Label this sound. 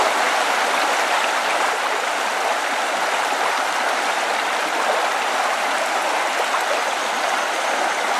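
stream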